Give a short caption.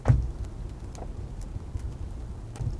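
Scattered light ticks and taps of hands packing dry sphagnum moss onto a black plastic mesh panel.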